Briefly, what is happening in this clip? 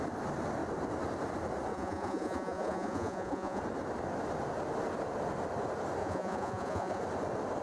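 Steel wheels of a long freight train's cars rolling steadily over a low railway bridge: a continuous, even noise with no let-up as double-stack container cars, autorack cars and tank cars pass.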